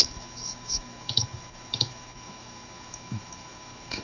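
Computer mouse clicks: one sharp, loud click just after the start, then a few much softer clicks spread over the next few seconds.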